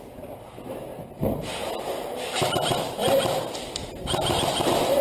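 Airsoft gun firing two short bursts of rapid clicking shots, the second about a second and a half after the first, with a single thump shortly before them.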